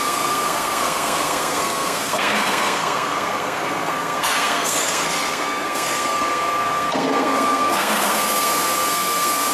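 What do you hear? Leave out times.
Die forging hammer striking a red-hot billet: a series of heavy, unevenly spaced blows, with bursts of hiss between them, over the machine's steady running hum and high whine.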